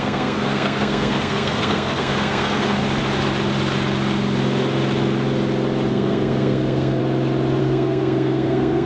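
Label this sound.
boat engine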